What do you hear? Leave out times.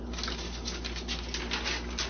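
Sheets of paper in a stack of handwritten notes being handled and leafed through: faint, irregular rustling with small ticks and taps.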